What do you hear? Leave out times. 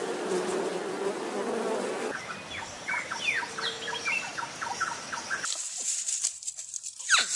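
A run of short animal sound clips cut one after another, starting with a kitten's brief meow. Varied calls and noises follow.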